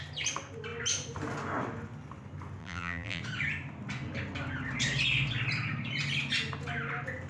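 Budgerigars chattering: a busy run of short squawks and chirps, one after another, thickest in the last few seconds.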